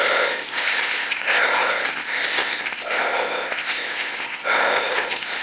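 A mountain biker panting heavily into the microphone, about one hard breath a second, out of breath from an all-out climb with his heart rate around 173. Small clicks scatter through the breaths.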